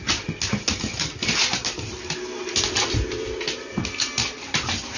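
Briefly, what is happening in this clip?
A white husky and a small black dog play-fighting on a board floor: a string of irregular scuffles, paw and claw clicks and mouthing noises, with small dog sounds among them.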